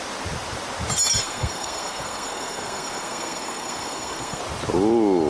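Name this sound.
hive tool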